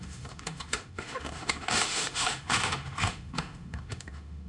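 Cardboard retail box being opened by hand: the flaps bent and rubbed and the packaging slid apart, a run of scrapes, rubs and small clicks, busiest about two to three and a half seconds in.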